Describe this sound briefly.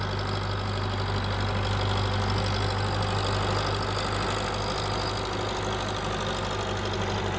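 Aircraft towing tractor's engine idling with a heavy, knocking drone, its pitch shifting a few times as it moves.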